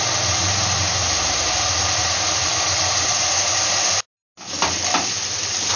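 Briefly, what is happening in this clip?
Chopped onions and green chillies sizzling in oil in a kadhai, a steady frying hiss.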